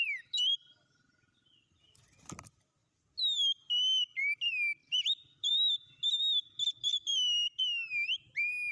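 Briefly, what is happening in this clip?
Oriental magpie-robin (kacer) singing persistently: loud whistled phrases of sliding, mostly falling notes, delivered in about five bouts with short pauses between.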